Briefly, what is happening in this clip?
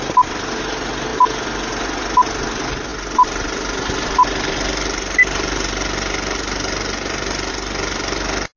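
Film-leader countdown.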